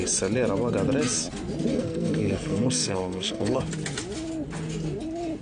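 Domestic pigeon cooing: a run of repeated low coos, one after another.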